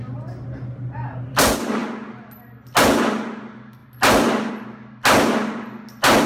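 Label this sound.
pistol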